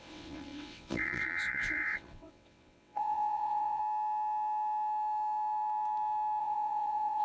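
Emergency Alert System SAME header data bursts, the end of one and then another about a second long, followed after a short gap by the steady two-tone EAS attention signal, which starts about three seconds in and holds. It is the tone that opens a new alert, here a tornado warning.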